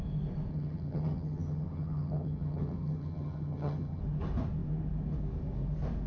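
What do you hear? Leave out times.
Passenger train running, heard from inside a coach: a steady low rumble with irregular clacks of wheels over rail joints and points.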